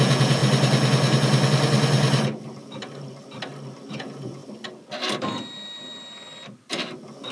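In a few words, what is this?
embroidery machine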